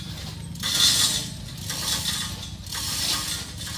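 Mechanical rasping and rattling in short bursts roughly once a second, over a steady low hum.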